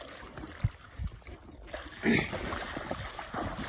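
A pony wading into a pond: a few soft thumps, then steady splashing of water from a little past halfway, with a brief louder sound as the splashing starts.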